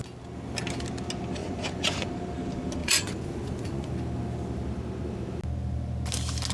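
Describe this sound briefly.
Vending machine being restocked: rattling and clicking from handling.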